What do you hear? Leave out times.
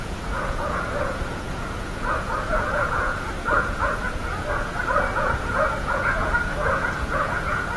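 A faint, continuous chorus of many overlapping short animal calls, croaking or cackling, thick and unbroken throughout, over a low wind rumble.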